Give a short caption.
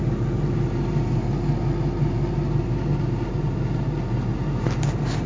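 2009 Jaguar XF's engine idling steadily, heard inside the cabin as a low hum.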